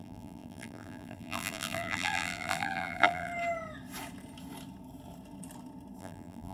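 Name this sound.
rooster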